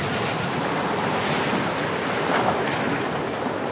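Surf washing onto a beach: a steady hiss of breaking waves with a little wind, swelling briefly about one and a half seconds in.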